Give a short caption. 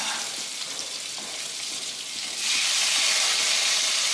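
Fried pointed gourds (potol) sizzling in hot oil in a kadai.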